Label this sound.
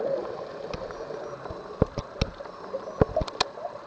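scuba bubbles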